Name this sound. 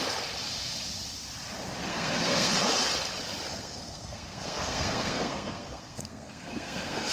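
sea waves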